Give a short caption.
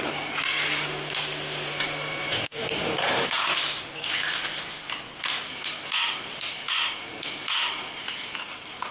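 Parts being taken off a Husqvarna FS450 motorcycle by hand: scattered clicks and knocks of plastic and metal pieces and the rustle of the wiring harness being pulled free.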